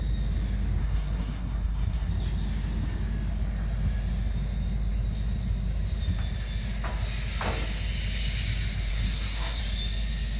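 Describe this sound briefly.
Steady low diesel engine rumble, with a hiss above it and a few sharp metal clanks from ride parts being handled.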